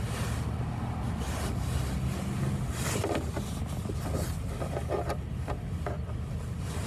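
City bus on the move, heard from inside the cabin: a steady low engine and road rumble with scattered rattles and knocks, one louder knock about three seconds in.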